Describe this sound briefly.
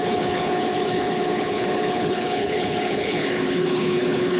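A steady machine hiss with a few steady hum tones, holding the same level throughout.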